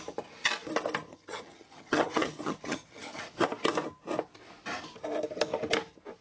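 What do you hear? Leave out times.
A cordless drill runs briefly and stops. After a short gap come faint, irregular metal clicks and scrapes: an adjustable wrench turning male air-hose couplers, which cut their own threads into soft plywood.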